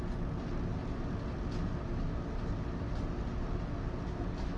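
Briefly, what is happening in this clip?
Steady hum of the Echizen Railway MC6001 electric railcar's on-board equipment, heard inside the cab while it stands still at a station.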